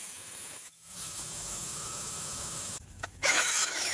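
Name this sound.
plasma cutter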